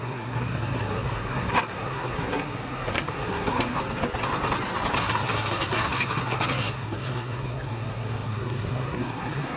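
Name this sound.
excavator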